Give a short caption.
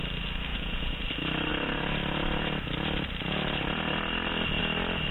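Dirt bike engine running as it is ridden along a rough trail, with chassis clatter over the bumps.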